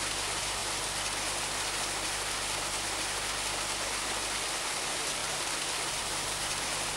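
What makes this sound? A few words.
waterfall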